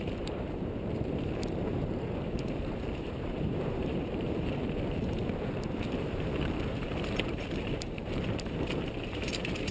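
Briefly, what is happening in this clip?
Downhill mountain bike rattling and clattering over loose rocks, with wind rushing over the helmet camera's microphone.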